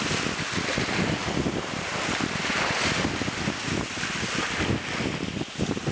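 Small waves breaking and washing up a sandy beach, their hiss swelling and fading, with wind buffeting the microphone in low, gusty rumbles.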